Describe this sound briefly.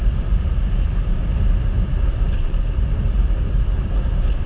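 Wind rumbling on the microphone of a moving motorcycle, with road noise and a faint, steady engine hum underneath.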